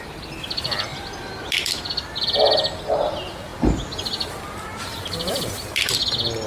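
A small bird singing short, rapid trills again and again, with a few sharp clicks and a single soft thump about three and a half seconds in.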